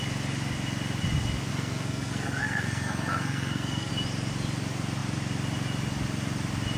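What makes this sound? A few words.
outdoor ambience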